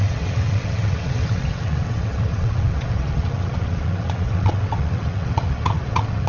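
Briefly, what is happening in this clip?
Steady low rumble of kitchen stove-side noise under a wok of sauce heating on a gas burner.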